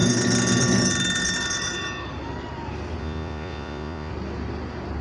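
National washing machine's wash motor starting with a hum and whine, running for about two seconds, then dropping to a quieter hum. This is the forward-and-reverse agitation cycle, run on a replacement capacitor, with the timer still switching direction.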